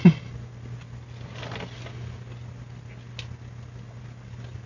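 Soft sipping and swallowing as soda is drawn up the long tube straw of novelty drinking glasses. A short throaty sound right at the start is the loudest moment, with a faint click near the end and a steady low hum underneath.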